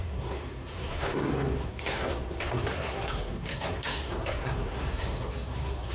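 Close-up eating sounds: chopsticks clicking and scraping against a ceramic bowl of stir-fried rice noodles, with slurping and chewing. There is a louder sound about a second in, and a low steady hum underneath.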